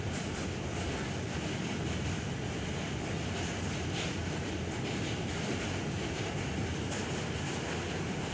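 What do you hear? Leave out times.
R46 New York City subway car running at speed, heard from inside the car: a steady, unbroken noise of wheels on the rails.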